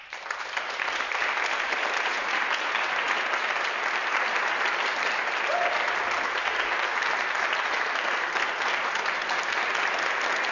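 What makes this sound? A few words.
audience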